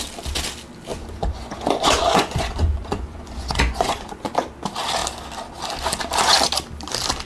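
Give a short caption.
A cardboard trading-card blaster box being torn open by hand and its stack of wrapped card packs pulled out: irregular cardboard tearing and wrapper crinkling, with several louder rips along the way.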